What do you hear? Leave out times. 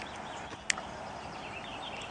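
Outdoor pasture ambience.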